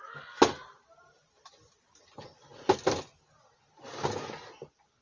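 Metal chassis of an Ahuja SSB80M amplifier being turned over and set down on a wooden workbench. There is a sharp knock just under a second in and a double knock about three seconds in, with scraping and rustling between.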